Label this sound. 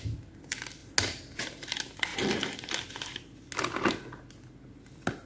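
plastic bag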